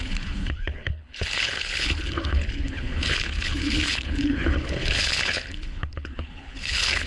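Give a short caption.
Boat running hard through rough chop: wind and sloshing, splashing water over a steady low rumble.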